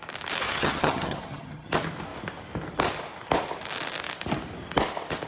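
Red Apple Gorilla Box consumer firework cake firing shot after shot: sharp bangs of aerial shells bursting about once a second, with dense crackling and popping of the stars between them.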